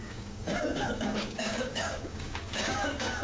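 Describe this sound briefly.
A low steady drone.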